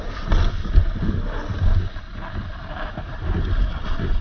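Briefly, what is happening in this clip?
Snowboard sliding and carving over packed, groomed snow, with wind buffeting the action-camera microphone in uneven swells.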